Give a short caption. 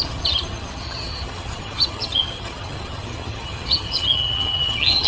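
Scattered short bird chirps and calls over a low rumble.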